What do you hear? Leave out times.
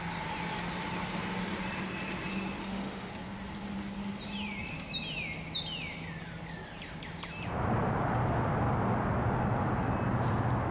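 Wild songbird calling.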